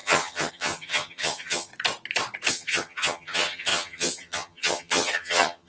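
A deck of tarot cards being hand-shuffled overhand: a quick, even run of soft card slaps and swishes, about four to five a second, that stops abruptly at the end.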